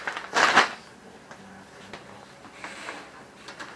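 A reusable shopping bag rustling as it is swung open and handled, loudest just under a second in, followed by light knocks of items being packed into it.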